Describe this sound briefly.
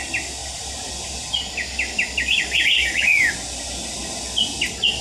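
Red-whiskered bulbul singing: short phrases of quick repeated notes and sweeping whistles, one after another with brief pauses.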